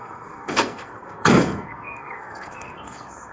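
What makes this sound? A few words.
pickup truck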